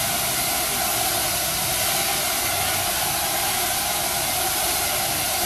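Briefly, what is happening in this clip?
A swarm of micro quadcopters, each under 40 g, hovering together: a steady buzzing whine of many small propellers over a constant hiss.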